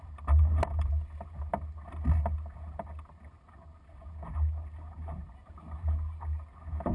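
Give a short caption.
Wind buffeting the microphone of a deck-mounted camera on a Lightning sailing dinghy, a gusting low rumble, over water rushing along the hull, with a few sharp knocks from the boat's fittings.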